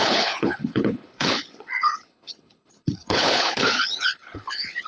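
Aerial fireworks bursting overhead: four sharp bangs, two in the first second and a half and two close together a little past the middle, each with a short trailing rush of noise.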